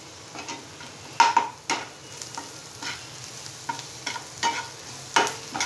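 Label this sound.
spatula stirring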